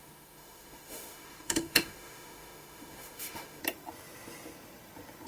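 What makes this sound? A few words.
metal jig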